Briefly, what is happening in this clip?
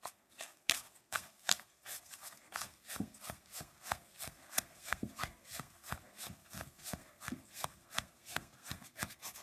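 A flat plastic scraper cutting and scraping through crumbly shortcrust pastry mixture in a glass bowl.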